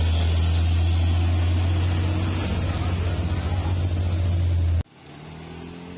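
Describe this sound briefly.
Diesel engine of a loaded cargo truck labouring up a steep hairpin close by.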